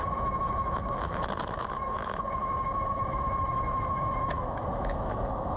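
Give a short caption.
Wind rush and road noise from a moving 1000-watt electric bike.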